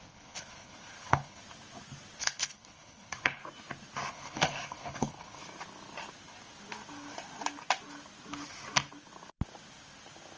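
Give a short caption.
Paper notebook handled on a table: pages flicked, a pen set down and the elastic band pulled over to close it, heard as a string of irregular light taps, clicks and paper rustles.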